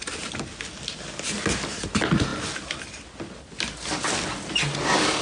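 A few sharp clicks and knocks, the loudest about one and a half seconds in and a pair shortly after, from hands working one-handed bar clamps on a steel bush-pressing jig, with softer handling noise later.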